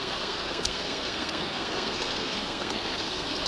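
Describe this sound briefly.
Steady rain falling, with a few faint sharp drop ticks.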